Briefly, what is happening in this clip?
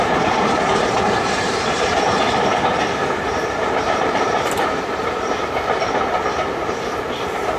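LNER K4 class 2-6-0 steam locomotive No. 61994 hauling a train of coaches past, wheels clattering over the rail joints.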